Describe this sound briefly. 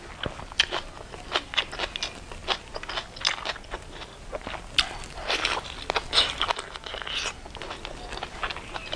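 Close-miked eating sounds: chewing with wet, sticky mouth clicks and smacks as a person eats pork curry and rice by hand, with squishing as fingers work through the rice.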